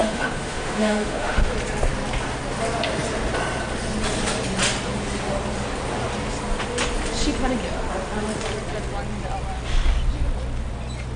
Pardall Rd, Goleta, CA, USA - Pardall Tunnel
Passing (walking) through Pardall tunnel and entering campus during the late afternoon on a Tuesday. First you can hear the sounds of bikes & people conversing throughout the tunnel. Once out of the tunnel, you can hear the sidewalk to the left of the bike paths, which consist of students walking or on skateboards. This is where the social life of IV transitions into the student life of UCSB.
Santa Barbara County, California, USA